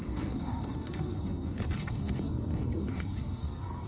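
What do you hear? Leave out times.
A metal pry bar scraping and clicking against asphalt shingles as shingle tabs are worked loose and lifted, in scattered short strokes.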